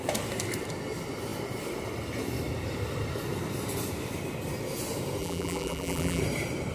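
Freight train gondola wagons rolling past close by: a steady rumble of steel wheels on rail, with a sharp clack about half a second in and a faint high wheel squeal.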